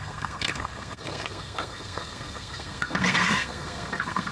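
Crispy fried potato rolls tipped from a wire skimmer into a metal tray: scattered clinks of metal on metal, and a short rustling clatter of the pieces about three seconds in.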